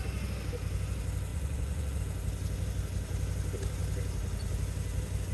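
Side-by-side utility vehicle's engine running steadily, a low continuous rumble heard from inside its open cab.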